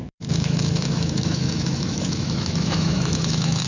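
Electric arc welding on a truck trailer's steel side rail: steady crackling and sizzling of the arc with a low hum underneath, starting about half a second in. A single sharp metal knock comes right at the start.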